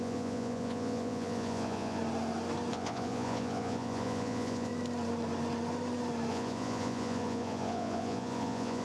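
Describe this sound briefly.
Stump shredder running as its toothed rotor chews tree roots and stumps. It makes a steady mechanical drone that sags briefly in pitch several times as the rotor takes load.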